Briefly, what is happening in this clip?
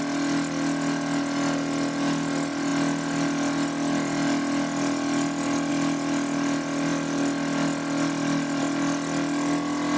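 Outrigger fishing boat's engine running steadily under way, a constant hum that holds the same pitch throughout.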